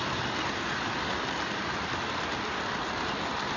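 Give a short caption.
Model trains running on a layout: the steady rumble and rattle of the locomotive's motor and metal wheels rolling over the track, with a fine rapid clicking.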